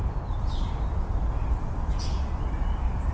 Enregistré dans la poubelle de Fiskisland, on entend mouche, oiseaux et bruits forestiers couvert par la route.